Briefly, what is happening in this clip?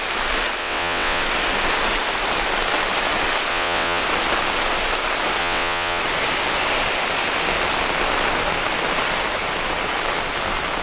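Heavy rain pouring down: a loud, steady hiss.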